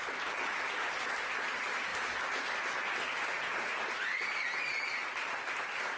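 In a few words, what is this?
audience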